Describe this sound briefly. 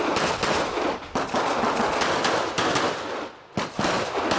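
Rapid handgun fire.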